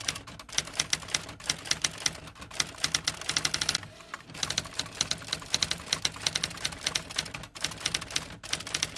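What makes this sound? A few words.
typewriter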